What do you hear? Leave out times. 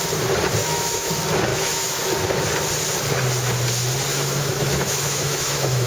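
Motorboat engine running, its note stepping up and down and dropping away at times as the throttle changes, over steady wind buffeting and rushing water.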